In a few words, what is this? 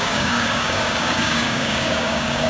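car engine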